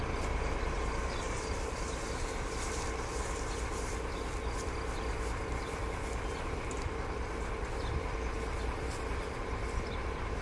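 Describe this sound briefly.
MÁV M41 'Csörgő' diesel-hydraulic locomotive running steadily as it hauls a slow work train of flat wagons, its engine drone carrying a steady whine.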